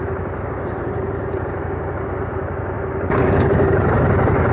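Husqvarna Norden 901 motorcycle engine running steadily at low speed, heard from on the bike. About three seconds in it abruptly gets louder.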